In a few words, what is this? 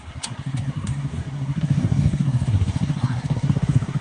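engine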